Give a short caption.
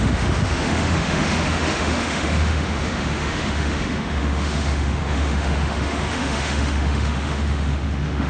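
Wind blowing on the microphone over choppy open sea, with waves washing around a small boat.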